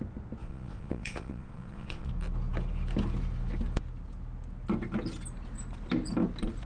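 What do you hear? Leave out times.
Hands working wiring and plastic parts at a pickup's tail-light opening.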